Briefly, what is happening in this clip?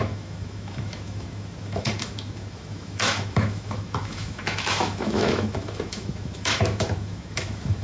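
A kitten pouncing and scrambling after a wand toy on a wooden floor: scattered sharp taps and scuffs of paws and the toy striking the boards.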